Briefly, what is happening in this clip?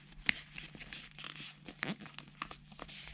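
A sheet of white paper being folded and creased by hand: irregular rustling and crinkling with many short, sharp crackles as the folds are pressed flat.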